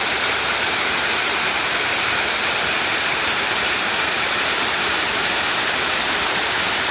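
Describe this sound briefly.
Storm runoff rushing down a normally dry woodland ravine, pouring over small rock ledges and cascades in a steady splashing rush of water.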